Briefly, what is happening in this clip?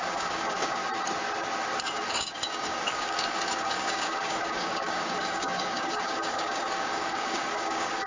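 A steady machine hum throughout, with scattered light clinks, knocks and rubbing of metal parts being handled as a gasket and cast-iron exhaust manifold are fitted onto an engine head.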